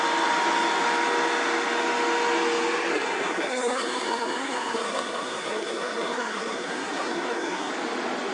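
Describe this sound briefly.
Engines of heavily loaded light trucks working steadily as they pass.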